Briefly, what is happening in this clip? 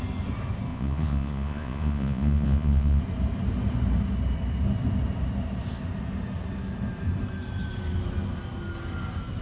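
Interior of a moving electric tram: a steady low rumble of wheels and running gear.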